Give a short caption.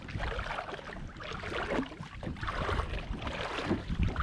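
Water splashing and lapping irregularly against the plastic hull of a tandem fishing kayak under way.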